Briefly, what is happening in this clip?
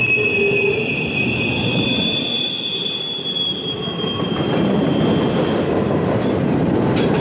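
Double-stack intermodal freight cars rolling past with a steady rumble of steel wheels on rail, overlaid by long high-pitched wheel squeals that waver in pitch and come and go.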